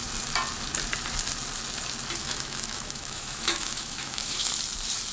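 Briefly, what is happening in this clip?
Gunmandu (Korean pan-fried dumplings) sizzling in oil on a flat griddle, a steady hiss, with a few sharp clicks of metal tongs as they are turned.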